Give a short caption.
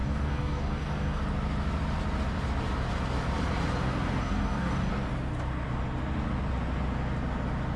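Kenworth K200 cabover truck's Cummins diesel engine running as the truck drives away, its note rising and dropping in steps through gear changes.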